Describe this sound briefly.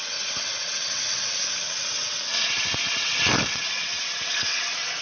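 CNC plasma cutter torch cutting metal plate: the plasma arc gives a loud, steady hiss.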